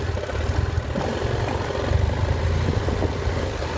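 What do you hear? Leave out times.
BMW F800GS parallel-twin engine running steadily under way, with a rush of wind and track noise over it.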